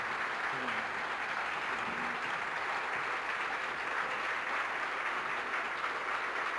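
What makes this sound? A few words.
applause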